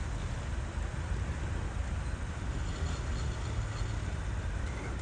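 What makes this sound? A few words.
motorcycle engine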